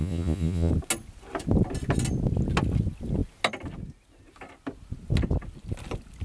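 Wind buffeting the microphone in gusts, with several sharp clicks and knocks as a monofilament double-funnel fyke net's hoops and mesh are handled over the side of a small open boat.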